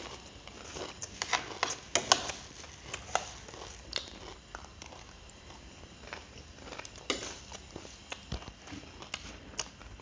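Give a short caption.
Spoons and forks clinking and scraping on plates, with chewing, in irregular short clicks as two people eat rice and grilled pork.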